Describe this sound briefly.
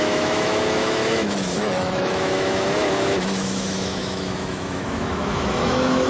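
Big-turbo Mercedes OM606 inline-six diesel in a BMW E28 accelerating hard through the gears. The engine note climbs.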